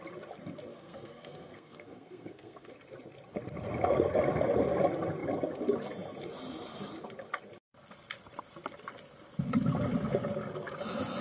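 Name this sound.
scuba bubbles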